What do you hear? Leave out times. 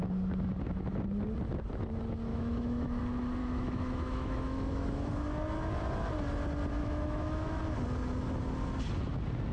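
Cadillac ATS-V's twin-turbo V6, breathing through a carbon fiber cold air intake, running at road speed under heavy wind and road noise.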